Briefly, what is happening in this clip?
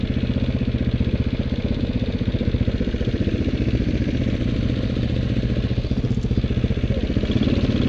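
Dirt bike engines running.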